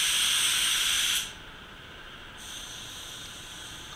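SATAjet RP paint spray gun spraying base coat at 30 psi: a steady hiss of atomising air and paint that cuts off abruptly about one and a half seconds in as the trigger is released, leaving near silence.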